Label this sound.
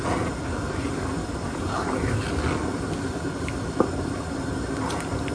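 stirring spoon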